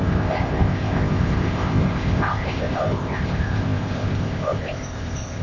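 Outdoor background noise: a steady low rumble like road traffic, with scattered distant voices chattering.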